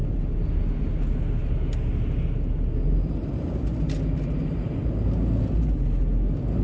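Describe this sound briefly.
Steady low rumble of slow city street traffic.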